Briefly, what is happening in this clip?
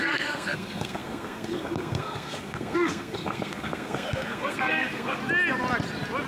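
Players' voices calling across an outdoor football pitch, with several sharp thuds of the ball being kicked.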